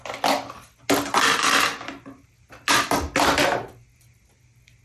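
A plastic tray scraping and knocking on a stone countertop as a parrot pushes it about, in three bouts, the last two about a second long each.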